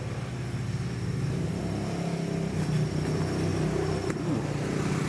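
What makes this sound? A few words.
ATV engine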